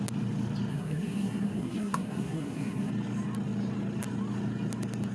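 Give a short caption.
Mini portable washing machine's spin-dryer running: a steady motor hum as the plastic basket spins, with a few light clicks.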